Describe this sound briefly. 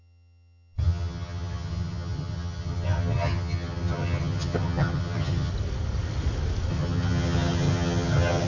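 Outdoor ambience dominated by a steady low rumble, like a vehicle running close by, with scattered voices.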